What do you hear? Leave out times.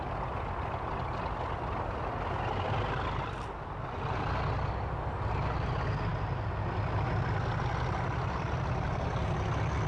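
English Electric Class 37 diesel locomotive working hard under power as it approaches and passes close by.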